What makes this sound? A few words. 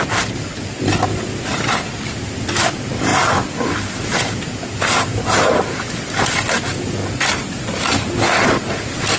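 woodworking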